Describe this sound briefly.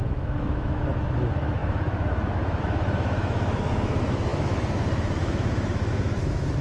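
Motorbike engine running steadily while riding through town traffic, with road noise throughout.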